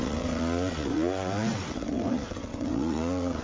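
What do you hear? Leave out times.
Enduro dirt bike engine revving up and down over and over as it climbs a steep, rutted trail, the throttle opened and closed in short bursts.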